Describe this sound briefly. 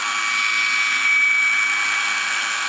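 Celestron Focus Motor whining as it drives the telescope's focuser on a trial run.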